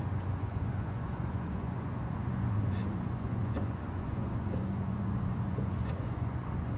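Steady low hum that swells slightly now and then, with a few faint light taps and a small click about six and a half seconds in.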